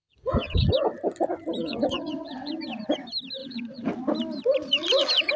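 Aseel chickens: a hen clucking low while chicks peep in quick, high, falling cheeps, the peeping getting busier toward the end.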